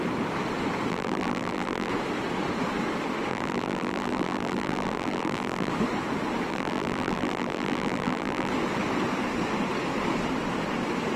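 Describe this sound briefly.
Steady rush of river rapids, fast shallow water running over ledge rock.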